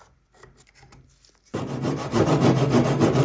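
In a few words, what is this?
handsaw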